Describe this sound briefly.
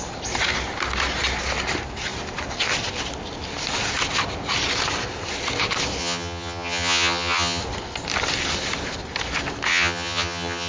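Pages of a handmade junk journal made of old paper and card being turned by hand, giving irregular papery rustles and flicks.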